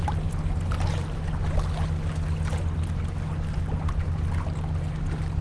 赤崁遊客碼頭, Baisha Township - Small pier
Tide, Quayside, Small pier
Zoom H6 + Rode NT4